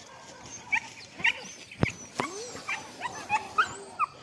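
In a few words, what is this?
dog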